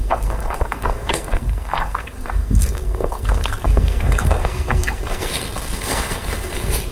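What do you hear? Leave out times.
Close-miked eating of saucy black bean noodles: wet chewing and slurping, with a metal fork clicking and scraping against the plate several times.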